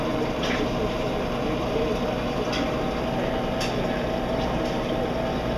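Reef aquarium's water circulation running: a steady hum with water bubbling and gurgling, and a few short splashy hisses.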